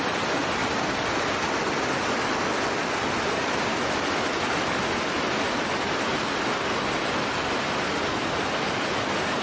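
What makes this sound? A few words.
waterfall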